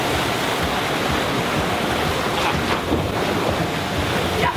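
Water rushing steadily through the splash-down run-out of a waterslide, with wind buffeting the microphone.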